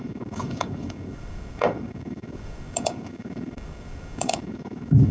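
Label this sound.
computer mouse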